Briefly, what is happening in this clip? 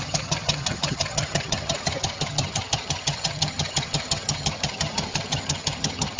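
Vintage single-cylinder stationary engine running steadily under light load, belt-driving a model Ferris wheel.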